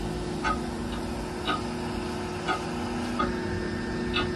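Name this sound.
ticking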